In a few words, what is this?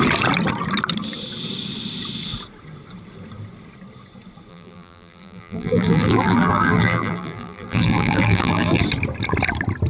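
scuba bubbles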